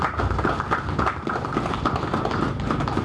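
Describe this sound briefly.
Audience applauding: a dense, steady patter of hand claps.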